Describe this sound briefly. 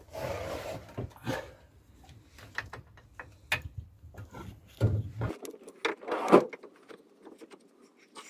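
Clinks, taps and knocks of a Rover 75 front brake caliper, its new pads in place, being handled and fitted back over the brake disc.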